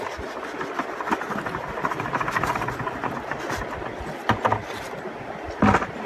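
Steady rush of river water under the crackle and rustle of a person moving on a snowy, rocky riverbank. Several sharp knocks come in, the loudest about five and a half seconds in.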